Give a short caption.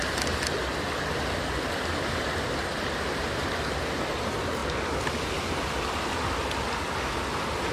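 Steady rushing of a forest creek.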